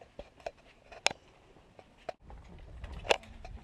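Footsteps on paving and knocks from a handheld camera being carried while walking: irregular sharp clicks, the loudest a little over a second in and again about three seconds in, with a low rumble in the second half.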